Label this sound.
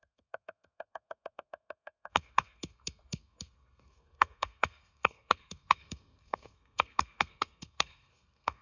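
chopping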